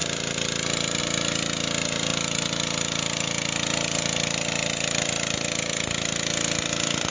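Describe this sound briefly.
Small petrol-engine water pump running steadily.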